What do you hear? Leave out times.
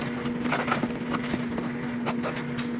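A plastic scoop digging into a box of powdered laundry detergent, with the granules crackling and pouring off the scoop in short scattered bursts. A steady machine hum runs underneath.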